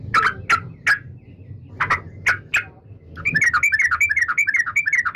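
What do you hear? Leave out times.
Yellow-vented bulbuls (trucukan) calling in long, rapid trills of repeated bubbling notes.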